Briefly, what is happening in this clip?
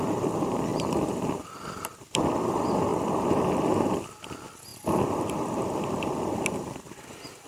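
A person blowing hard into the smouldering Swedish fire torch to fan its embers into flame.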